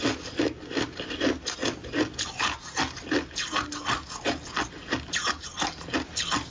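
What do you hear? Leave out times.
Hard ice being chewed close to the microphone.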